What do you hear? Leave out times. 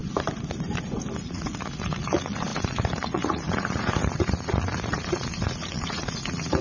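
Chopped onions sizzling and crackling in hot oil in a pan as they are tipped in for sautéing: a steady frying hiss with many sharp pops throughout.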